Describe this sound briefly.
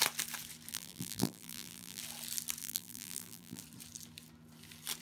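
Bubble wrap being handled and pulled off a package, crinkling and crackling in irregular bursts.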